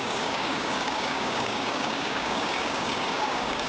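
Seaweed-stick rolling machine running on a factory line: a steady, even hiss with a fine crackle and no clear rhythm.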